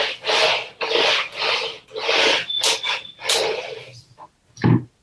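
A whiteboard being wiped with an eraser: about seven rubbing strokes, roughly two a second, then a single short knock near the end.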